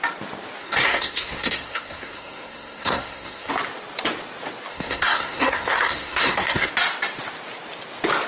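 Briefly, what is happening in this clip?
Irregular clicks, knocks and scrapes of a person crawling through a tight rock passage in a cave: boots, hands and gear against rock, coming in clusters with short pauses between.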